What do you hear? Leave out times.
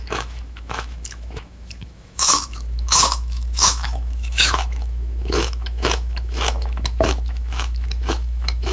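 Close-miked crisp crunching bites and chewing of a raw celery stick.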